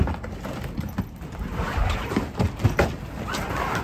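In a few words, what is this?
footsteps on rock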